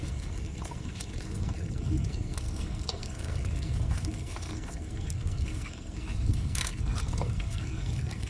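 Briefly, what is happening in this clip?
Wet nylon fishing net being handled over a boat, with a catch of small fish and crabs inside.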